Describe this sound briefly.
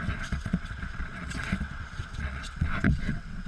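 Muffled rumbling and knocking of a body-worn action camera jostled as its wearer walks.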